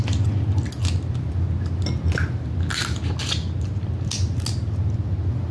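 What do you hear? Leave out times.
Close-miked eating of snow crab and Dungeness crab: chewing, smacking and crunching, with irregular sharp crackles of crab shell and meat all through.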